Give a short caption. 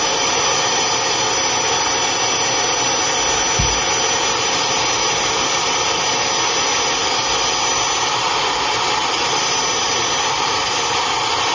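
Vacuum extractor motor running steadily at full power, a loud, unchanging rushing whir.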